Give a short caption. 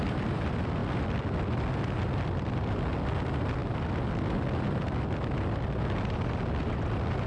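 Motorcycle riding at highway speed, heard from a bike-mounted camera: a loud steady rush of wind and road noise with the engine running underneath.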